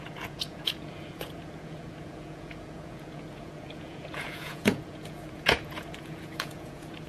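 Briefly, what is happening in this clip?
Someone eating: crunchy bites and chewing with scattered sharp clicks and knocks, over a steady low hum.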